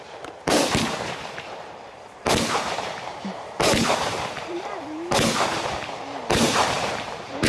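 Aerial fireworks bursting in the sky: about six loud booms, one every second or so, each trailing off before the next, as a lit multi-shot firework cake fires its shells in turn.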